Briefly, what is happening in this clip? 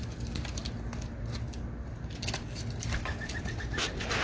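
Doves shuffling and briefly flapping their wings on a perch and feeder basket: scattered short flutters and scrapes.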